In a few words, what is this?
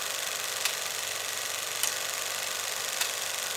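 chime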